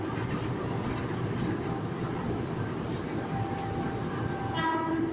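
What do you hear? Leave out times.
Two General Electric diesel-electric locomotives, a CC203 leading a CC201, running with a steady heavy rumble as they haul a passenger train into the station and come to a stand.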